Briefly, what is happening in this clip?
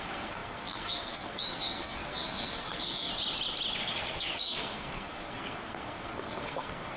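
Water trickling and gurgling as a bottle is filled at the lake's edge, in three short bouts.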